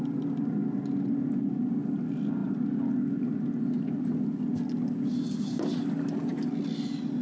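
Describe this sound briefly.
Boat motor running steadily under the skiff, a constant low hum.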